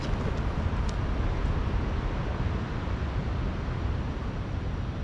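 Wind buffeting the microphone outdoors, a steady low rumble with hiss.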